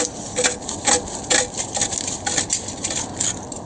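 Light, irregular metallic clicks, about two a second, as a downstream lambda (oxygen) sensor is screwed in by hand to its threaded boss on a steel exhaust downpipe.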